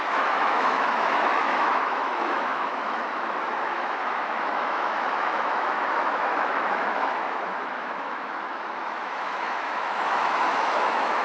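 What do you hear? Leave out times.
A rail vehicle passing close by: a loud rushing noise that swells and eases several times.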